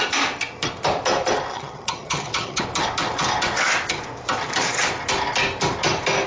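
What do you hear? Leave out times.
Hand hammer striking a red-hot steel bar against a round mandrel in a vise, curling the bar's end into a closed eye.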